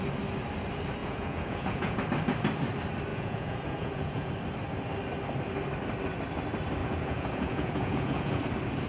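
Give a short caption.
Autorack freight cars rolling past on steel rails: a steady rumble and clatter of wheels with a few faint steady tones.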